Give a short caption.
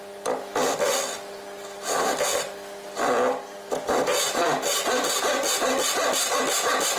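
Small fine-toothed hand saw cutting across a softwood block. A few short starting strokes open the kerf.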